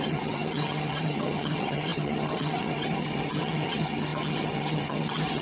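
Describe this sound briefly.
Stuart Major model beam engine running slowly on steam, its moving parts and exhaust giving a run of light, uneven clicks over a steady hiss of steam, some of it leaking from the valve chest.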